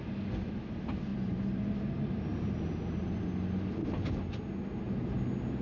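Steady low road and tyre hum inside the cabin of a moving Tesla Model 3, with a few brief clicks about four seconds in.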